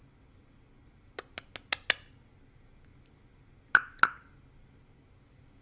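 Male Eclectus parrot making a quick run of five sharp clicks that grow louder, then about two seconds later two loud mouth pops in quick succession.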